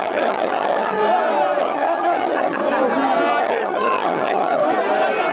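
Dense crowd chatter: many voices talking at once in a steady, loud babble.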